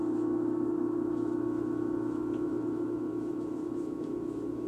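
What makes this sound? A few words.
gong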